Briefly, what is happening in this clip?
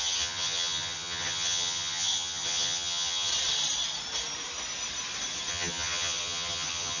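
Damp sponge rubbed in strokes over freshly applied cement render on a wall, giving a gritty scraping hiss that swells and fades with each stroke as the surface is floated smooth.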